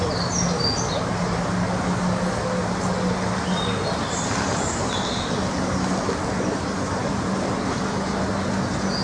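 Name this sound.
songbird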